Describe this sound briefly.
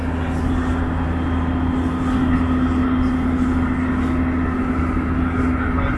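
Steady machinery hum with a low drone and a few steady tones.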